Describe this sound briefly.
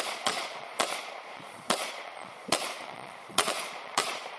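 Pistols firing from several shooters as they advance on the targets: an irregular string of some seventeen sharp shots, sometimes two in quick succession, each with a short ring-out.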